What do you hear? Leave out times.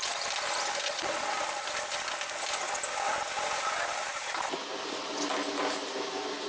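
Irregular taps, knocks and scrapes of paint being daubed onto a canvas on a wooden easel.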